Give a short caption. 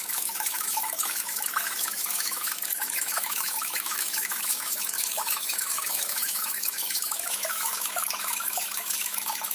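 Water in a small cement tabletop waterfall fountain, pumped by an aquarium pump, splashing and trickling steadily as it pours from the spout into a bowl and spills over into the lower basins.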